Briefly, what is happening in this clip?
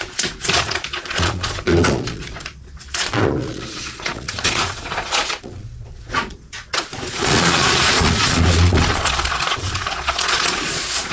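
Paper sack of mud bed mortar mix handled and torn open in a wheelbarrow, crinkling and thumping.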